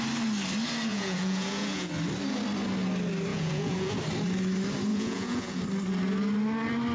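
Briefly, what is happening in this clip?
Mk2 Ford Escort rally car's engine running loud and hard through a corner, its revs falling and rising again several times as the car brakes and accelerates.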